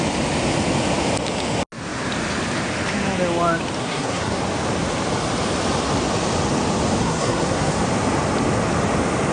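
Steady wash of ocean surf and wind on a cobble beach. The sound cuts out for an instant about two seconds in.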